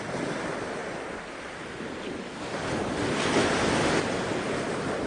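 Rushing water and wind as a kiteboard cuts through the sea surf. The sound is a steady loud rush that swells to its loudest a little past halfway.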